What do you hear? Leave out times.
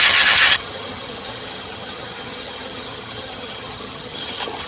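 Hand tool rasping along a hackberry bow limb in quick, continuous strokes.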